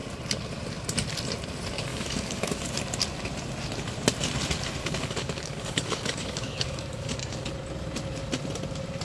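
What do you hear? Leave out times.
Car driving slowly down a rough slope, its engine running low and steady, with scattered crackles and clicks from the tyres rolling over the rough surface.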